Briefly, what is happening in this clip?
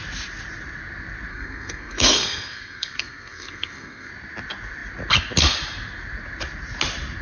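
Sharp metal clicks from the folding crank handle of a Timemore Chestnut C3 ESP Pro hand coffee grinder as it is snapped open and shut, each with a short ring. About six clicks.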